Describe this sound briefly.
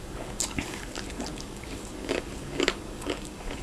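Close-up eating sounds of mutton curry and rice eaten by hand: chewing and wet mouth sounds with many short clicks, and fingers squishing curry into the rice.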